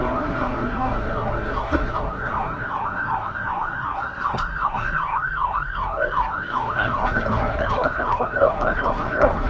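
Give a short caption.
Police car siren sounding in a slow wail.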